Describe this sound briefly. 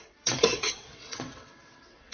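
A spoon scraping and knocking against a frying pan of bacon and garlic, in three short bursts of clatter.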